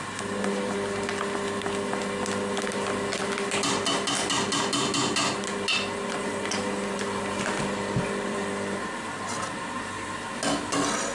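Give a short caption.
Kitchen utensils clinking and knocking, a metal spoon tapping against bowls and containers as spices are measured in.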